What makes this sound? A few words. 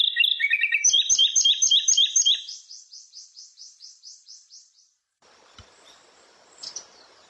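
songbird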